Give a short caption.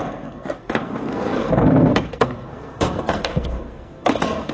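Skateboard wheels rolling, broken by repeated sharp clacks of the tail popping, the board striking ledges and wheels landing. Stretches of rumble where the board slides along wooden ledges.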